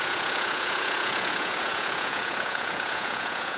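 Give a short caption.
Go-kart engine heard from the kart's onboard camera, running hard around the track.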